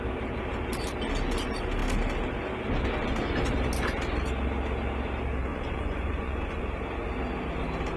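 Autocar garbage truck with a New Way Sidewinder automated side-loader arm, heard from the cab: engine running steadily while the hydraulic arm grabs and tips a trash cart, with several knocks between about one and four seconds in.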